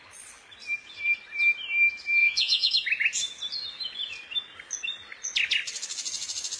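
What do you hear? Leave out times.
Songbird singing.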